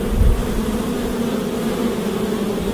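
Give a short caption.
Honey bees buzzing in numbers at a hive entrance: a steady hum of many wings.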